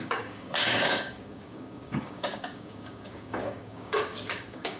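Plastic toy saucepan knocked about by a baby: one sharp clack about a second in, then a scatter of lighter plastic taps and knocks.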